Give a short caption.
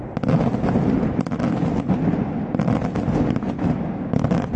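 Daytime fireworks display: a dense, continuous barrage of rapid bangs and cracks from shells and firecracker salvos.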